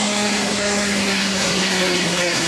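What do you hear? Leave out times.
Modified John Deere hot farm tractor's diesel engine at full throttle pulling a weight-transfer sled.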